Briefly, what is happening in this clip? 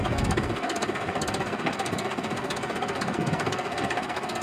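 Mahindra tractor's diesel engine running with a rapid, steady clatter.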